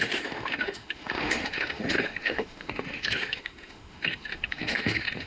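Close handling noise of ice fishing: clothing rustling and irregular small clicks and taps as a perch is unhooked and dropped into a small plastic container.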